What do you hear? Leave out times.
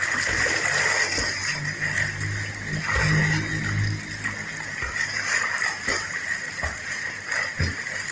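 Water splashing as a beginner swimmer's arms and legs beat the surface of a pool.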